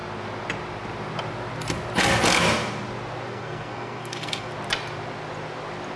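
Cordless impact driver with a socket extension driving a fastener into a wall bracket, in one short loud burst of under a second about two seconds in. Light clicks of the socket and metal bracket come before and after, over the steady hum of shop fans.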